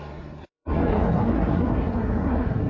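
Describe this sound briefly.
Outboard motor running under way aboard a small metal boat, loud and steady with wind and water noise; the motor is running worse and worse and not getting up to speed. Before it, a quieter steady hum with a few light clicks.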